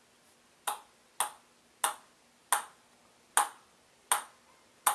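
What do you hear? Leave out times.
Table tennis ball bounced again and again on a paddle faced with DHS Hurricane 3 Neo rubber, a bounce test of the rubber.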